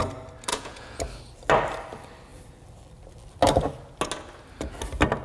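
Irregular sharp clacks and knocks of a hand tool prying rubber spark plug grommets out of a valve cover, with the freed grommets set down on a steel workbench.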